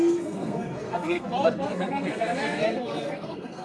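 Crowd chatter: many people talking at once, a babble of overlapping voices with no single speaker standing out.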